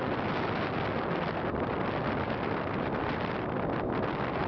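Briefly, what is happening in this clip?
Loud, steady rush of airflow over the onboard GoPro microphone of an X8 flying wing in cruise, with the aircraft's motor and propeller running underneath. The higher part of the rush dips briefly a few times.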